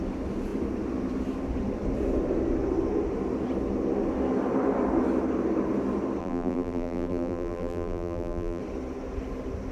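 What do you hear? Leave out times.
Lockheed C-130J Super Hercules' four Rolls-Royce AE 2100 turboprops with six-blade propellers, a steady propeller drone as the aircraft flies away after takeoff.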